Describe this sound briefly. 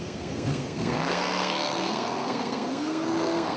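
Drag-racing cars' engines at full throttle, their pitch repeatedly climbing and falling through gear changes.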